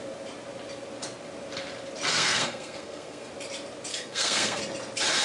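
A cat slurping with its tongue: three short slurps of about half a second each, the last two louder.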